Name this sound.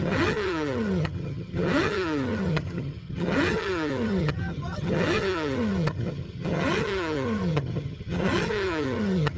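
motorcycle engine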